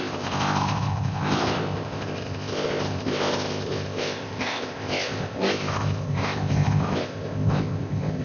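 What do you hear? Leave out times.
Rock bouncer buggy's engine revving hard, its pitch rising and falling again and again as it fights up a steep dirt hill.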